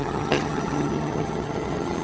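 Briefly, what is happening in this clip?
ScotRail Class 158 diesel multiple unit running past on curved track, its engine and wheel rumble slowly growing louder.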